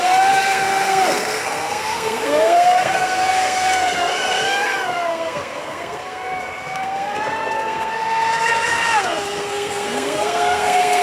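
Radio-controlled offshore racing boat's motor running flat out, a high-pitched note that drops and climbs again as the throttle is eased and reopened, most clearly about one and a half, five and a half and nine and a half seconds in.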